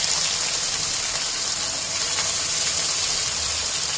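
Freshly chopped onions sizzling in hot oil in a kadhai: a steady frying hiss with a few faint pops.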